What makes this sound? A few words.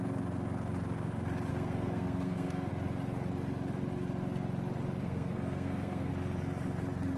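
lawn mower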